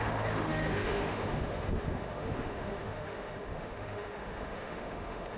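A motor vehicle passes close by, its engine note swelling to a peak about half a second in and falling in pitch as it goes. A sharp knock follows about one and a half seconds in, then steady wind and road noise.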